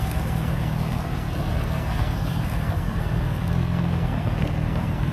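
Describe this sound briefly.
Car engines running at low speed as several cars pull slowly onto a gravel drive and park, a steady low sound throughout, with indistinct voices in the background.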